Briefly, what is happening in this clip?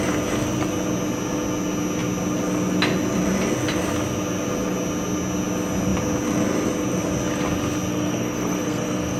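Twin-shaft shredder running steadily, a constant machine hum with a high whine over it. About five sharp knocks are spread through it as rubber balls drop onto and bounce on the turning cutters.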